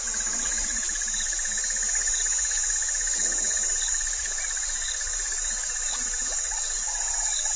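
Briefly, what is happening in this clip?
Steady high-pitched chorus of insects in the bush.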